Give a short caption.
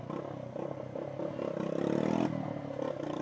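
Small motorcycle engine running in city traffic.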